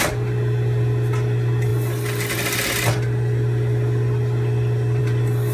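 Sewing machine edge-stitching a seam in satin, its motor humming steadily. Three louder noisy spells of a second or so come at the start, around the middle and near the end.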